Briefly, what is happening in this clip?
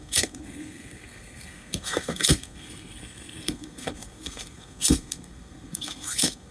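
About half a dozen sharp, scattered clicks and light handling of a stiff vinyl piece, as a lighter is struck to burn off the ends of the thread stitched through it.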